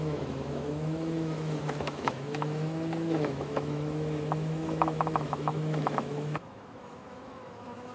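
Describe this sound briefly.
Honeybees buzzing close to the microphone, a steady hum whose pitch wavers slightly.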